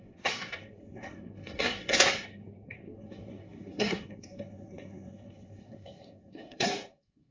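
Plastic clicks and knocks from a De'Longhi ECAM22.110 bean-to-cup coffee machine as its service door is shut and its water tank put back: a handful of short, separate knocks, the loudest about one and a half seconds in and another near the end.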